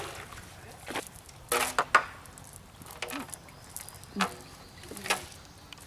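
Irregular sharp knocks and taps against a round tub boat as a wet cast net is hauled in, about half a dozen, a few of them ringing briefly.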